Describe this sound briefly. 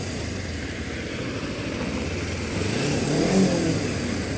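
Kawasaki Ninja 250R's carbureted parallel-twin engine under way.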